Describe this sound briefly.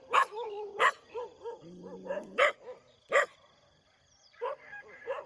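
Dog barking repeatedly in quick runs of sharp barks.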